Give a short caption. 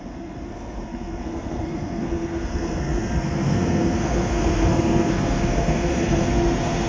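A freight train hauled by two Bombardier Traxx electric locomotives approaches and passes.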